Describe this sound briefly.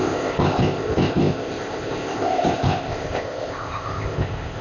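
New York City subway train running through the station.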